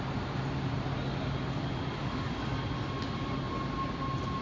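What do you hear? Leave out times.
Underground rail station noise: a steady low rumble and hum.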